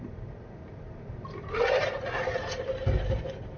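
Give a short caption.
A person drinking from a large glass jar.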